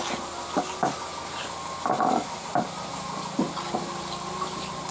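Stone roller (nora) grinding wet spice paste on a grooved stone slab (shil): a rough scraping with irregular knocks of stone on stone.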